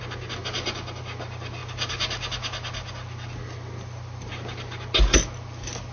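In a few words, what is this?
cotton swab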